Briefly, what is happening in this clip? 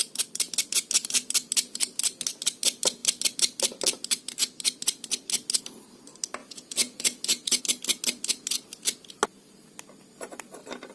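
Rapid scraping of a small metal tool along the metal legs of a C6092 horizontal output transistor, cleaning dirt off the leads before soldering.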